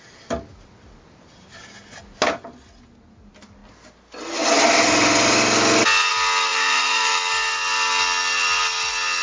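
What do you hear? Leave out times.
A few knocks of wood being handled.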